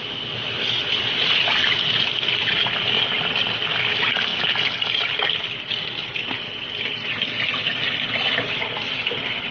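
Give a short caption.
Tap water running onto eggplant slices in a plastic colander in a stainless-steel sink, with scattered knocks of the slices and colander.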